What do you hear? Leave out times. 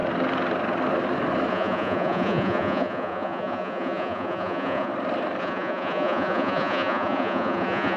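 Airbus H225 twin-turboshaft helicopter running on the ground with its main rotor turning. It makes a loud, steady turbine and rotor sound made of several held tones, swelling louder a few times.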